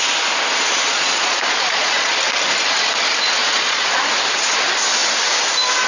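Steady street rumble beside a row of green city buses at the kerb, with small clicks and a hiss lasting about a second, about four and a half seconds in.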